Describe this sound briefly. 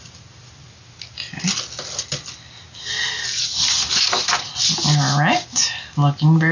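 Paper and a translucent plastic sticker sheet being handled.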